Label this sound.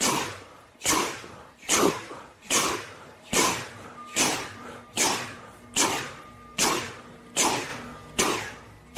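breathing exercise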